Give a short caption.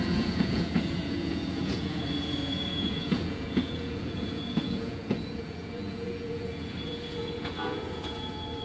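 Amtrak GE Genesis P42DC diesel locomotive and its passenger cars rolling past at low speed.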